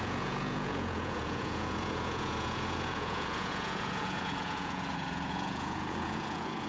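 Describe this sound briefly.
Light aircraft engine and propeller running at high power for a takeoff run.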